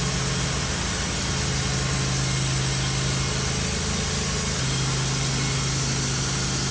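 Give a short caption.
Wood-Mizer LT15 Wide portable band sawmill running, its engine at a steady pitch with the band blade sawing eastern white pine, a steady high hiss over the engine.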